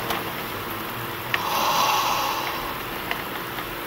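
Crumpled packing paper rustling faintly as hands dig through a cardboard box, with a soft breathy sound about one and a half seconds in.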